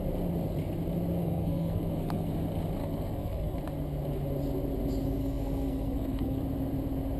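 City bus engine and drivetrain running at low speed, heard from inside the passenger cabin: a steady hum whose pitch drops slightly just after the start and then settles at a new, higher level about five seconds in. A faint click about two seconds in.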